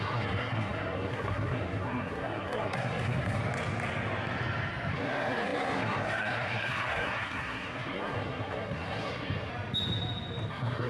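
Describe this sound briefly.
Indoor five-a-side football being played on a wooden sports-hall floor: repeated knocks of the ball being kicked and bouncing.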